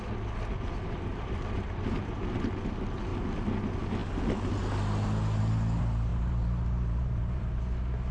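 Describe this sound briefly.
Wind rushing over a GoPro's microphone with low rumble during a bicycle ride.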